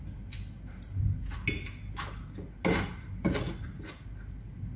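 Metal fork clinking and scraping against a ceramic salad bowl while picking up salad: a handful of short, light clinks, the sharpest about three seconds in.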